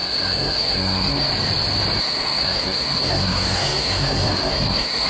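Crickets trilling steadily in grass, one unbroken high-pitched tone at low level.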